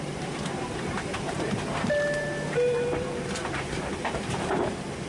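Steady cabin rumble inside a Boeing 767-400ER on the ground after landing, with the two-tone high-low cabin chime sounding about two seconds in.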